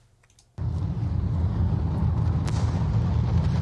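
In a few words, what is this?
bomber engines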